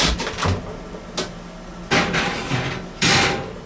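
Kitchen oven door opened and a cast iron skillet put in on the oven rack: a series of knocks and metal clanks, the loudest about three seconds in.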